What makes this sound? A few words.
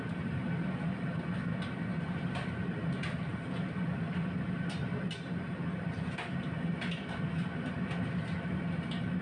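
strainer ladle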